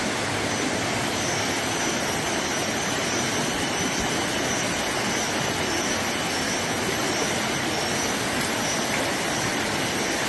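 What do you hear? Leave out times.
A steady, even rushing noise with no distinct events, of the kind flowing water or rain makes.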